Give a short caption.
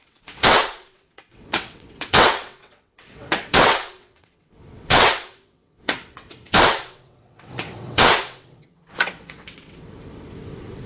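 Semi-automatic pistol firing at an indoor range.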